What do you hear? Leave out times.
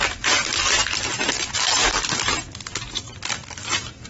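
Foil trading-card pack wrapper being torn open and crinkled by hand.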